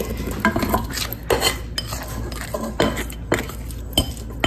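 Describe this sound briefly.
Irregular clinks and knocks of a kitchen utensil against a bowl as candied fruit is added to the stand mixer's bowl of panettone dough.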